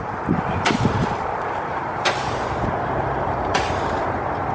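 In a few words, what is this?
Roman candle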